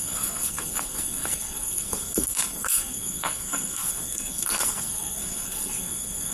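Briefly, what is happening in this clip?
Scattered small clicks and taps of spinning-reel rotor parts and a small screwdriver being handled, about a dozen separate clicks.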